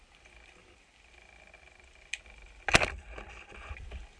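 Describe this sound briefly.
Underwater sound picked up through a GoPro's housing.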